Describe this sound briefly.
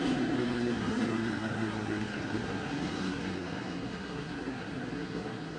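Motorcycle engine running while riding, its pitch rising and falling a few times as the revs change.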